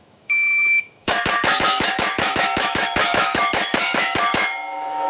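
Shot-timer start beep, then 18 rapid shots from a gold-plated 2011 pistol in just over three seconds, with the steel targets clanging as they are hit. A steady ringing tone swells in as the string ends.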